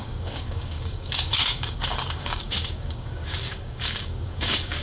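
Small plastic bags of diamond painting drills being handled and moved about, giving a series of short, faint, irregular crinkles and rustles.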